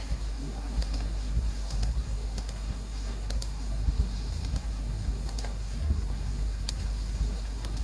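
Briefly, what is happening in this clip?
Scattered light clicks at an irregular pace over a steady low electrical hum.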